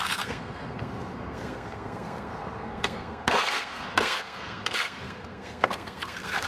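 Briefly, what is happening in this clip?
Plasterer's trowel scraping a very thin, tight coat of decorative concrete render onto a rough block wall in repeated sweeping strokes, with a few sharp knocks between strokes.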